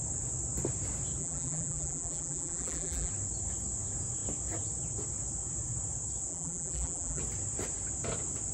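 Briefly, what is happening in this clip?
Insects chirring in a steady high-pitched drone over a low background rumble, with a few faint knocks as things are set down on a stone step.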